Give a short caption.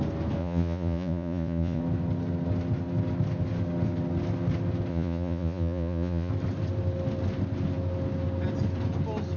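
Boat's outboard engine running under way at speed.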